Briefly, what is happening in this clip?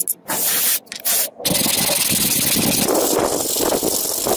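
A few light metallic clicks and ticks.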